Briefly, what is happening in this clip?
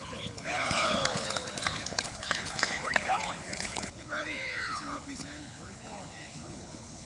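Shouting voices of coaches, players and spectators across a youth football field during a play, rising and falling.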